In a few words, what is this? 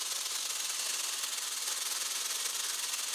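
stick blender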